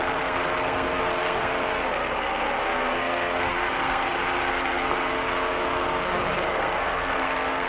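Buccaneer II ultralight's two-stroke engine running in flight, picked up loud through the headset mic and COM radio. Its pitch dips briefly about two seconds in, then comes back up.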